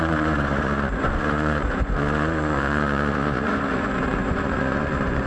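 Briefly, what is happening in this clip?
Onboard sound of a 2010 Aprilia RSV4 Factory's V4 engine at racing speed. Its pitch climbs and falls repeatedly, with sudden drops at gear changes, over steady wind rush.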